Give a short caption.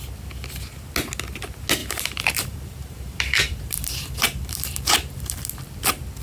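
Small plastic slime tub being opened and pink slime handled by hand.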